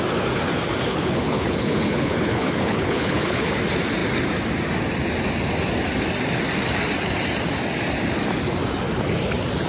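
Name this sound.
ocean waves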